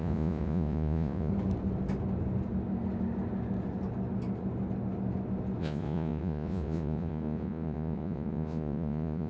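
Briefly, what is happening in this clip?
Inside a Nissan Diesel ADG-RA273MAN city bus under way: the diesel engine drones steadily over road rumble, with scattered small rattles.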